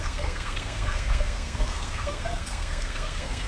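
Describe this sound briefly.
Garden water feature trickling and dripping steadily, over a low steady rumble.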